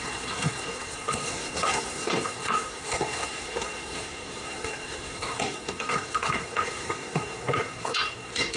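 Goat meat sautéing in a stainless steel stockpot, sizzling faintly while a spatula stirs it, knocking and scraping against the metal pot with a light ring. The knocks are sparse at first and come thick and fast from about five and a half seconds in.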